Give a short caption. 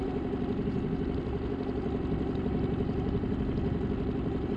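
Mercury outboard motor idling with a steady hum.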